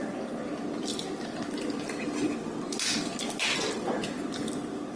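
Crab leg shell cracked by hand: two sharp cracks about half a second apart, with a few faint ticks between quiet stretches.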